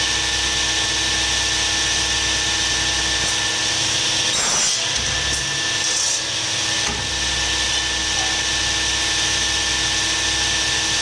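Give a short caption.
Electric workshop machine running steadily with a humming motor and a high, hissing cutting noise, broken by a few sharp knocks.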